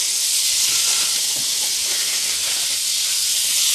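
Cheese slices sizzling in a hot ridged grill pan over a gas burner: a steady high hiss with a few faint ticks.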